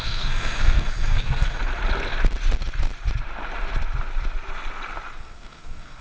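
Mountain cart's wheels rolling fast down a gravel track, a rough rumble and rattle mixed with wind buffeting the microphone, muffled by the GoPro's waterproof housing. It gets quieter about five and a half seconds in.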